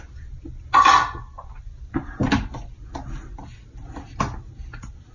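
A few short knocks and scrapes of things being handled, one much louder than the rest about half a second in.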